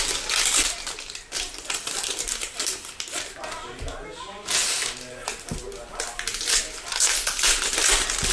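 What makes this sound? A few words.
foil wrapper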